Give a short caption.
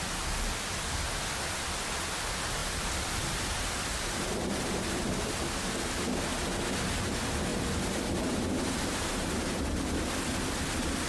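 Thunderstorm.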